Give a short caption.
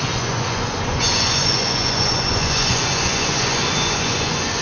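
Double-stack container freight train rolling past: a steady rumble and clatter of steel wheels on the rails, with a high-pitched wheel squeal on the curve coming and going several times.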